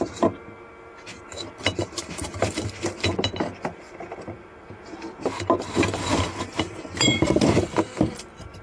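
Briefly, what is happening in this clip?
Honeybees buzzing close to the microphone, a colony still alive after winter: a low steady hum with louder buzzing passes.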